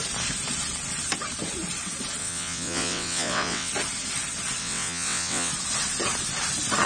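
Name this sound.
frying food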